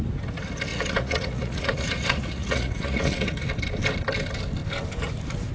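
Medium "Hurdy-Gurdy Reel" kite-choir instrument heard through its contact mic as it is handled: a steady low rumble with frequent clicks and knocks, and a thin two-note hum that comes and goes from about a second in until near the end.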